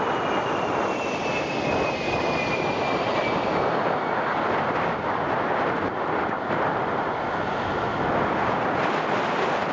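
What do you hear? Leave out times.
Boeing 757-200 jet engines running as the airliner taxis.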